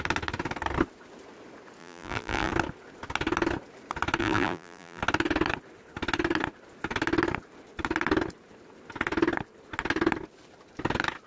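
Hand-pushed carving gouge cutting small grooves into teak: a longer cut at the start, then a run of short scraping cuts of about half a second each, a little more than one per second.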